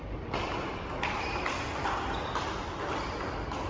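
Table tennis ball clicking off paddles and the table in a quick, irregular run of sharp taps.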